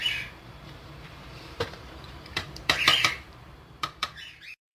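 A few light clicks and knocks, with two short rustles, as small paint pots and brushes are handled and set down on a table. A low steady hum lies underneath, and the sound cuts out briefly near the end.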